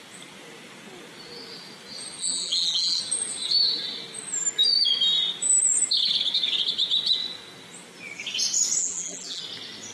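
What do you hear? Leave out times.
Birds chirping and singing: many short chirps, trills and quick downward sweeps, coming in clusters with brief pauses between them.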